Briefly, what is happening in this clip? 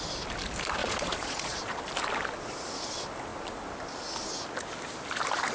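Lake water lapping against the rocky shoreline at the water's edge, with several sharper slaps of small waves.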